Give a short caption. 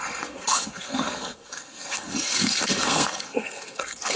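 Crunching and rustling of snow and brush as a snared coyote is handled at the snare, with a few sharp clicks.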